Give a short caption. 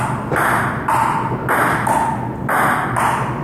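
Table tennis ball in a long, steady rally, alternately struck by rubber paddles and bouncing on a Donic table.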